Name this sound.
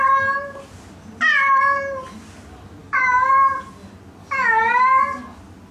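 cat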